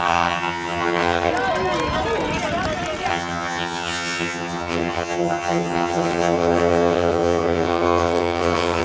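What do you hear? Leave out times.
A babble of many overlapping voices as lacrosse players talk and call out to one another at once, with no single clear speaker.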